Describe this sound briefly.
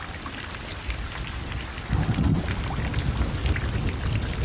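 Steady rain falling, with many separate drops ticking.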